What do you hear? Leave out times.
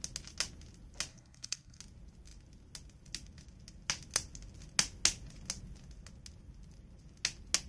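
Wood fire crackling: irregular sharp pops and snaps of burning firewood, a few of them louder.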